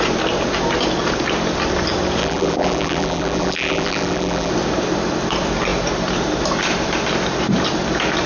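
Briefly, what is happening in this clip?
Close-miked mouth sounds of a woman chewing a large bite of pork chorizo enchilada: soft, irregular clicks and smacks.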